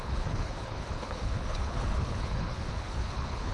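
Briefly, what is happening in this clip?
Wind buffeting a GoPro's microphone at speed on a fast downhill run: a loud, steady rush with heavy low rumble.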